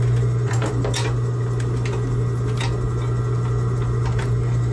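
Consew 225 industrial walking-foot sewing machine, its motor humming steadily, with a few separate clicks from the needle and feed as it stitches slowly.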